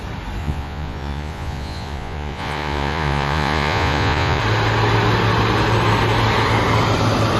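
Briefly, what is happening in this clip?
Diesel engines of semi-trucks running as they pull away and roll past at low speed, with tyre and road noise.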